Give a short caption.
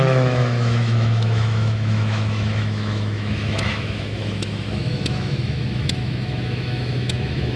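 Six-cylinder Lycoming 540 engine and propeller of an MXS aerobatic monoplane passing overhead.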